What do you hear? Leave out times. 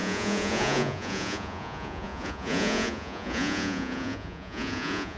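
Time Flys monster truck's supercharged V8 engine at high throttle.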